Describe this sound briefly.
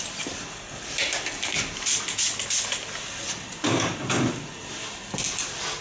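Handling sounds of hair-cutting tools: small clicks and rustles of a comb and a plastic sectioning clip being worked into the hair.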